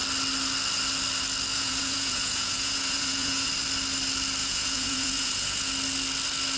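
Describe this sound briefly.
Everlast Red Sabre 1500 handheld laser welder running a continuous weld on 18-gauge stainless steel with filler wire and nitrogen shielding gas: a steady high-pitched whine over a hiss. Under it runs a low hum that pulses at an even rate.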